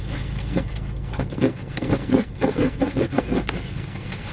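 Ice scraper blade sawing and jabbing at a taped cardboard box in a run of quick, rough scrapes starting about one and a half seconds in. Under it is a steady low hum inside the car.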